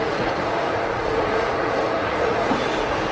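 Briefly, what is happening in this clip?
Hitachi Zaxis 350H hydraulic excavator working under load: a steady diesel engine run with a level hydraulic whine as it lifts and swings a loaded bucket.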